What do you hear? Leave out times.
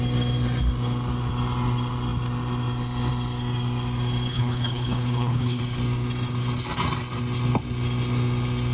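A vehicle engine idling steadily, heard from inside the car.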